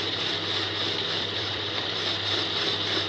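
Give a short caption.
Homemade metal lathe running, its electric motor driving the chuck as the tool turns an aluminium disc.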